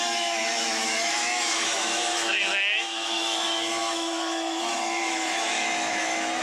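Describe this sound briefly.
Three-cylinder 30 hp racing outboard motors running flat out, a loud, steady drone whose pitch sweeps briefly several times as boats pass or change throttle.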